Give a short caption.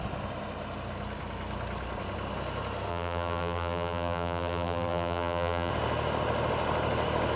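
Old Massey Ferguson tractor's engine running steadily as it pulls through the wheat.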